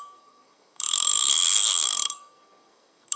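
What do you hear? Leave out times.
A rapid mechanical rattle with a steady metallic ringing tone, in bursts.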